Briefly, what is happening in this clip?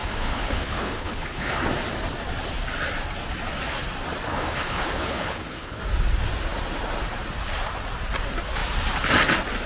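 Skis sliding and carving on packed snow, a steady hiss with a few brief louder scrapes.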